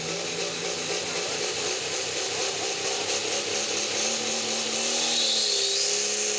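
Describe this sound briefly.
Limited Pro Stock pulling tractor's turbocharged diesel engine running and building revs.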